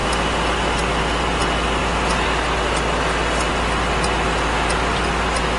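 Car's indicator (turn-signal/hazard) ticking evenly, about one and a half ticks a second, faint over a low steady hum in the cabin of a Mercedes-AMG SL 63.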